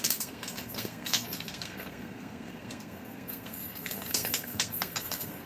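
Light clicks and scrapes as a kitten bats and chases a small hard ball across a concrete floor, in two flurries, over a steady low background hum.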